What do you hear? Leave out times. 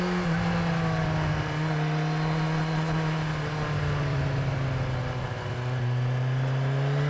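Kawasaki Ninja 1000's inline-four engine and exhaust heard while riding.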